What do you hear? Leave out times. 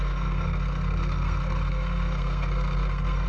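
Boat engine running at a steady speed under way, a constant drone that neither rises nor falls.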